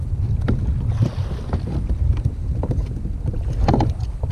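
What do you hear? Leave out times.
Wind buffeting the microphone over water lapping at a kayak's hull, with a few short knocks scattered through.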